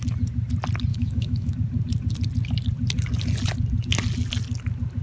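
Small engine-driven water pump running with an even, steady pulse, over scattered wet clicks from the mud. From about two and a half seconds in, a jet of muddy water splashes against the mud bank with a hissing wash.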